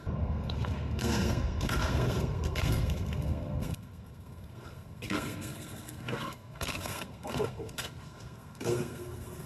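BMX bikes riding a concrete ledge: tyres rolling on concrete and a series of sharp knocks as the wheels drop onto and off the ledge. The knocks are most frequent and loudest in the first few seconds, then come singly every second or two.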